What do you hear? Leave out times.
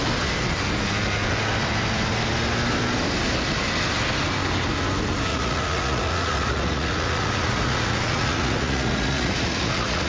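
Go-kart engine running at race pace, rising in pitch each time it accelerates and dropping back as it slows, over and over, over a constant rushing noise.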